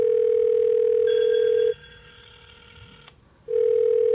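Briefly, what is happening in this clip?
Telephone ringback tone heard from the calling phone.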